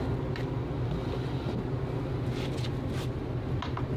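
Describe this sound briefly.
A stainless steel trigger ice cream scoop working through a tray of firm ice cream. A few sharp metallic clicks and taps.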